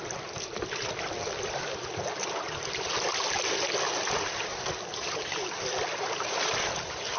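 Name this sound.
water splashing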